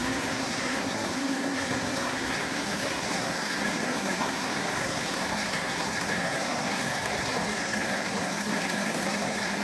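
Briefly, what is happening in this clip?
2011 Honda Shadow Phantom's V-twin engine idling steadily through aftermarket Cobra exhaust pipes, just after being started.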